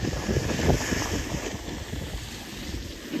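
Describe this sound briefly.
Wind buffeting the microphone while skiing downhill, with the hiss and scrape of skis sliding over slushy snow.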